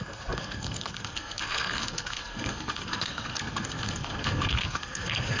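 Wind buffeting the microphone in gusts, strongest near the end, with scattered light clicks and ticks.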